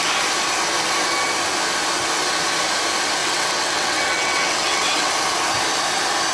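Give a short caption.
Household hair dryer blowing steadily on a low-power home setting, heating thin peel-and-stick wallpaper to stretch it and work out air bubbles and wrinkles.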